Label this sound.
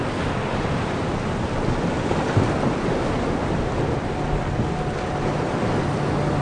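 waves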